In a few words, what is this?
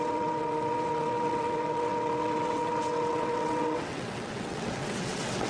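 train horn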